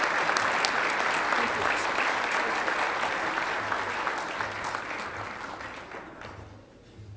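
Audience applauding, the clapping dying away about six to seven seconds in.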